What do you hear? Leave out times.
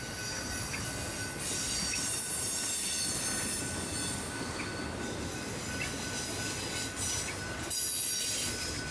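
Freight train horn sounding its chord in blasts.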